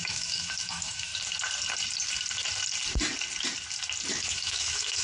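Green chillies sizzling and crackling in hot mustard oil in a kadhai, with many small pops and spits. There is a single dull thump about three seconds in.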